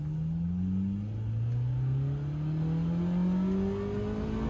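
Suzuki Cultus engine heard from inside the cabin, its note rising steadily as the car accelerates along the road.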